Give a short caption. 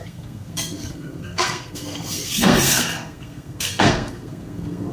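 Drinking water from a plastic bottle: swallows and sharp crackles of the thin plastic.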